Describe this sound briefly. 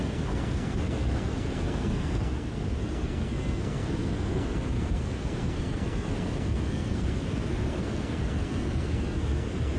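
Steady rushing of water pouring over a low concrete mill-dam spillway, an even, unbroken noise with the weight at the low end.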